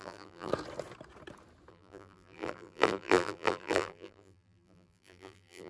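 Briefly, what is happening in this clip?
Clear plastic wrapping crinkling and rustling as it is pulled off a plastic toy tractor, in irregular bursts mixed with sharp clicks and knocks from handling.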